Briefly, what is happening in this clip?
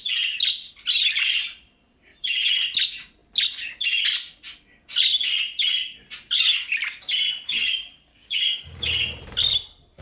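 Budgerigar chirping and warbling in quick runs of short, high chirps with brief pauses between runs.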